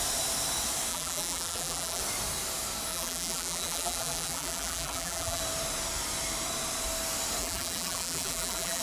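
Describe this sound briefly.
Hose-fed electric paint sprayer running steadily while spraying thin paint: a continuous hiss of air and paint mist over a steady motor whine.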